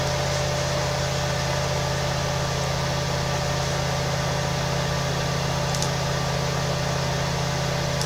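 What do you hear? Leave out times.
Steady low electrical hum with even background hiss and a faint steady tone.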